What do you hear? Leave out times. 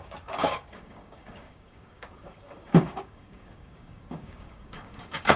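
Cardboard box being handled and opened: irregular knocks, clicks and scrapes of cardboard and plastic packing straps being worked off, with a few short rustling scrapes.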